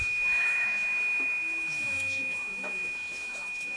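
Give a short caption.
A small metal hand bell rings one long, steady high tone that barely fades.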